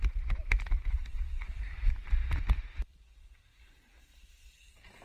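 Mountain bike riding down a dirt trail: wind buffeting the microphone, tyre rumble and the bike's rattling clicks over the rough ground. About three seconds in it cuts off abruptly to a quiet background.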